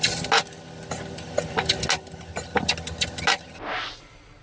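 Blue masking tape being pulled off its roll and pressed down along a door edge: a run of sharp crackling clicks, then a short rasp of tape unreeling about four seconds in.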